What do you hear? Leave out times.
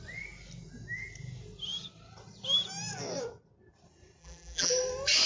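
Caged birds calling: a string of short whistled chirps and rising whistles.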